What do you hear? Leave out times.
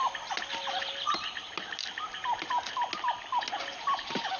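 Sharp snaps and clicks, about ten of them unevenly spaced, as a hand tool cuts and breaks plant stems.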